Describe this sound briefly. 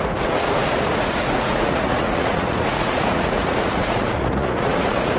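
Wind buffeting the microphone aboard a sailboat heeled under sail: a loud, steady rush, with water rushing past the hull beneath it.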